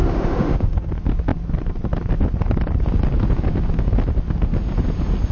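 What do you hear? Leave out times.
Four Mercury 600 hp V12 Verado outboards running the boat at speed under a heavy rush of wind buffeting the microphone, with a steady low engine drone underneath.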